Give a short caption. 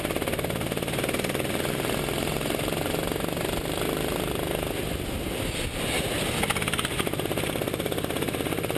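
Go-kart engine running hard at speed, heard from the driver's seat, its pitch rising and falling gently through the corners.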